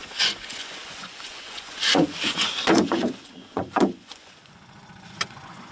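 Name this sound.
outboard motor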